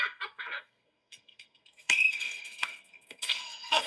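Laughter trailing off in the first second, then after a short pause a loud burst of clattering and clinking with sharp knocks, and more clatter near the end.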